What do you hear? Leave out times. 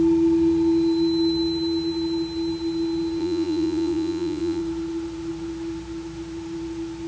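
Crystal singing bowls ringing with long, steady, pure tones at several pitches that overlap and hand over to one another.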